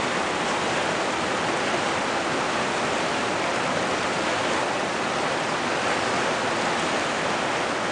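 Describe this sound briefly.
Steady rush of a fast, muddy river running through rapids over boulders.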